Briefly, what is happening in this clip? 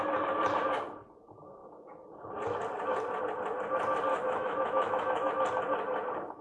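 Bernette b38 computerised sewing machine stitching.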